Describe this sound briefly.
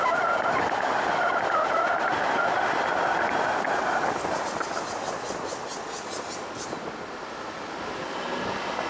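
Car driving along a road, heard from a camera mounted outside on the hood: a steady, wavering whine.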